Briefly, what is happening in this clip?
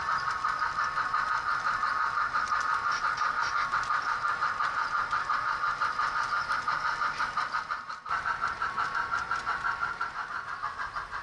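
Soundtraxx Tsunami DCC sound decoder in an HO brass N&W K1 steam locomotive model, playing a steady, even rhythm of steam exhaust chuffs through the model's small speaker.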